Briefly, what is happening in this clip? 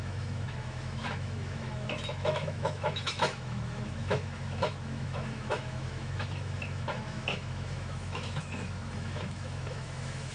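Backhoe's diesel engine running steadily while the arm and bucket work through brush.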